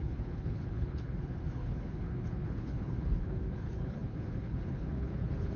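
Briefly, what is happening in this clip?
Airliner engines and the takeoff roll heard inside the passenger cabin: a loud, steady low rumble with a faint steady hum over it.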